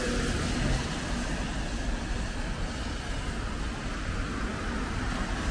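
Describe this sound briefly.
City street traffic: cars passing, a steady noise of tyres and engines that swells and eases.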